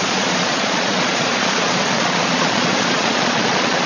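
Mountain river rushing over rocks and a small cascade: a steady, even rush of water.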